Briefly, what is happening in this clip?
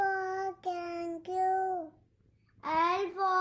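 A child's voice singing the alphabet phonics rhyme, letter by letter in short repeated phrases on a near-steady pitch.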